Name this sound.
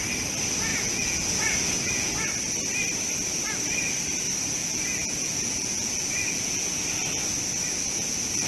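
bird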